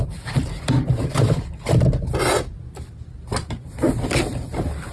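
Sticker sheets and paper being handled and flipped through by hand: irregular rustles, rubs and light taps, thinning out towards the end.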